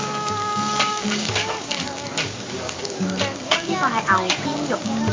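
Beef sizzling on the wire mesh of a tabletop charcoal grill: a steady hiss with scattered sharp crackles.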